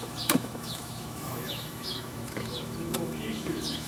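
Small birds chirping faintly, with a sharp click about half a second in and another near three seconds from handling the A/C manifold gauge set as its valve is opened.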